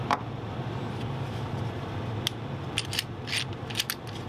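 Short metallic clicks and clacks of a semi-automatic pistol being handled and cleared: one click near the start, then a quick run of clicks in the second half, over the steady hum of an air conditioner.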